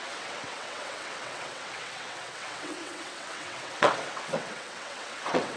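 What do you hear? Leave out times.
Polar bear pushing and mouthing a blue plastic drum on wet concrete.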